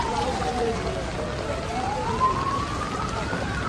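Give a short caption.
Emergency siren wailing.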